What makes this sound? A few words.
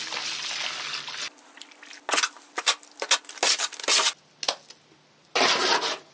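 trowel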